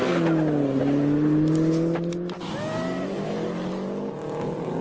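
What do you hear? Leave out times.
Car engine accelerating hard down a drag strip.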